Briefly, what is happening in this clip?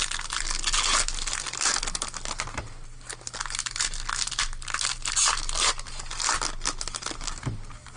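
Shiny foil trading-card pack wrappers being torn open and crinkled by hand, in irregular bursts of crackling, with cards being handled.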